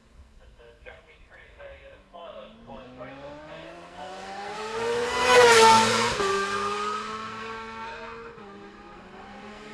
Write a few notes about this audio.
the steve henshaw gold cup ... 600 group one and group two practice ... dpa 4060s on t-bar on tripod to zoom f6 ...